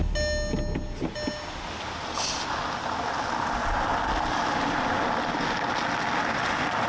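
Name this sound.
car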